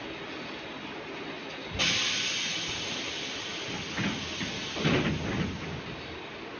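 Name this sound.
tram air release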